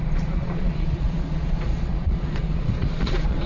Ji'an Township, Hualien County - After the accident
Taroko Express, Interior of the train, to Hualien Station, Binaural recordings, Zoom H4n+ Soundman OKM II
Hualien County, Taiwan